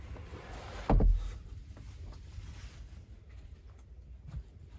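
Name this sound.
door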